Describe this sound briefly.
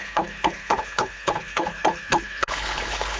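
Water running and trickling steadily, as in a small rocky stream.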